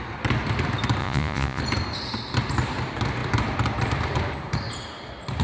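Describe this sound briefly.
Basketballs dribbled hard and fast on a hardwood court, several balls at once making a dense, uneven stream of bounces. Short high sneaker squeaks come in now and then.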